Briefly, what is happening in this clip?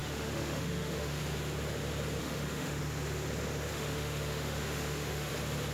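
A cruise boat's engine runs at a steady, unchanging low hum, under a constant rush of wind and water noise.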